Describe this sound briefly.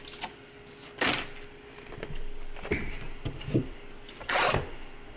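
Handling a cardboard trading-card box and tearing at its plastic shrink-wrap: crinkling with scattered sharp taps and knocks.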